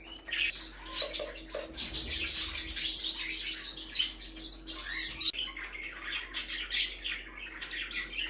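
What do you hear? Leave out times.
Pet budgerigars and other small parakeets chirping and chattering.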